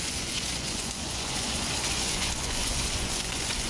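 Chopped bacon sizzling steadily in a sauté pan over a gas burner as its fat renders, with faint small pops.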